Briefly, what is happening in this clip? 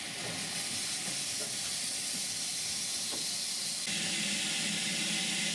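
Lancashire & Yorkshire Railway Class 27 0-6-0 steam locomotive No. 52322 working, with steady steam hissing.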